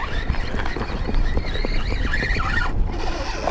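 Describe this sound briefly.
Water splashing as a hooked redfish fights at the surface of shallow water, with wind noise rumbling on the microphone.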